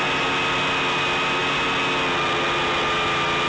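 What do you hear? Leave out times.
Small model-aircraft piston engine running steadily in flight, heard very loud from a camera mounted on the plane.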